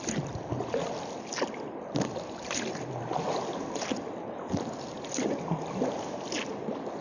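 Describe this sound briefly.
Kayak paddle dipping into calm water.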